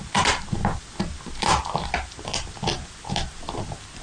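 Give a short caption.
Alaskan Malamute gnawing and crunching a big turkey bone: irregular cracks and crunches.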